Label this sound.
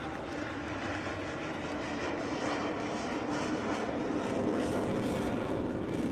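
jet aircraft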